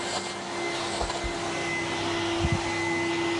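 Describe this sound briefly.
Shop vacuum running steadily, its hose nozzle sucking sawdust out of freshly cut domino mortises in a wooden door rail.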